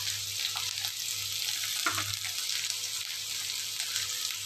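Steamed carrot and green-bean pieces sizzling in a little olive oil in a steel kadai: a steady hiss with a few faint crackles.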